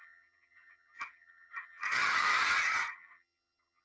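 A handheld Panasonic IC voice recorder playing back a séance (EVP) recording through its small speaker: thin, tinny, garbled sound with a few sharp clicks. About two seconds in comes a loud, harsh burst of noise lasting about a second.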